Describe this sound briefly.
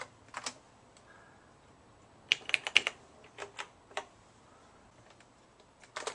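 Typing on the keyboards of a TRS-80 Model 100 and a Tandy Model 102 portable computer.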